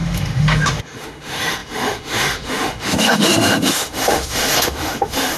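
A hand-driven iron boring bar scraping and cutting the inside of a wooden log as it is hollowed into a dhol shell, in repeated strokes about two a second.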